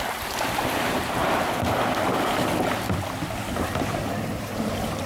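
Canoe under way: paddle strokes swishing through the river water, with two sharp knocks about one and a half and three seconds in.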